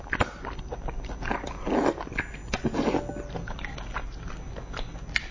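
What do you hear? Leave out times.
A person slurping wide noodles out of a bowl of spicy broth.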